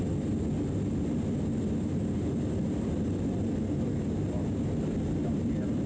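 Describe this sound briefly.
Airbus A319 cabin noise from a window seat while the airliner climbs: steady jet engine and airflow noise, deepest and strongest at the low end, with a thin high whine that never changes.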